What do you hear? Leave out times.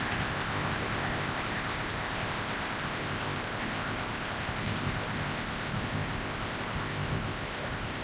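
Steady heavy rain falling, with scattered sharp drop ticks.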